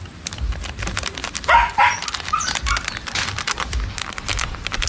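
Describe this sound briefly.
A dog barks a few times.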